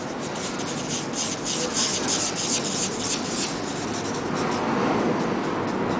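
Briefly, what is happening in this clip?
A large black marker scribbling fast on paper.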